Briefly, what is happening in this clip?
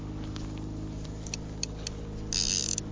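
Boat engine running steadily at trolling speed, a constant low hum.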